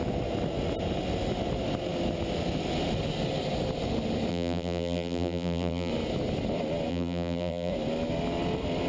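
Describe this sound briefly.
Dirt bike engine heard from the rider's helmet, pulling up through the gears.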